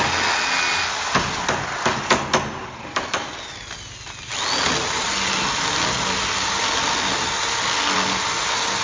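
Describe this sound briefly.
Handheld electric drill boring into the wooden edge of a door to cut a lock mortise, running steadily with the bit grinding through the wood.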